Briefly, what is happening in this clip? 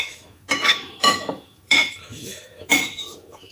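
Metal spoon clinking and scraping against a white ceramic bowl as the last of a meal is scooped up.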